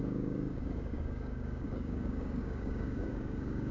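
Suzuki V-Strom 1050XT's V-twin engine running steadily while the motorcycle cruises, with a constant rush of wind and road noise over it.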